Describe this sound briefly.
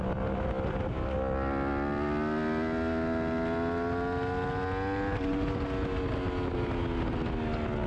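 Yamaha R1 inline-four engine at full track pace.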